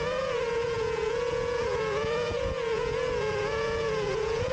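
FPV quadcopter's electric motors and propellers whining steadily as it flies low, the pitch wavering gently up and down with throttle, over a low buffeting rumble on the onboard microphone.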